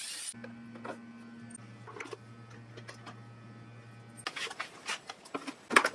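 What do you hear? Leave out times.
Scattered clicks and knocks of parts being handled.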